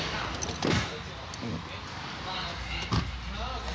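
Two dull knocks, about two seconds apart, with shuffling in between, as a person climbs into the third-row seat of an SUV cabin.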